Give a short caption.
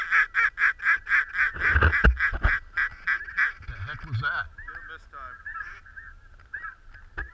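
A flock of geese honking.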